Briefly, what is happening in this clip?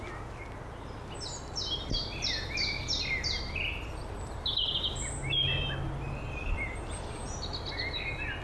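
Small birds chirping and singing on and off, with short trills, over a steady low outdoor rumble.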